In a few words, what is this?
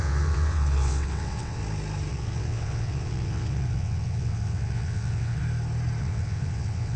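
snowmobile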